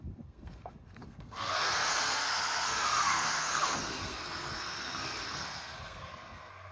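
Handheld power saw starting about one and a half seconds in and cutting into a plastic shed panel, its whine dipping in pitch under the load, then spinning down with a falling whine as the blade coasts to a stop.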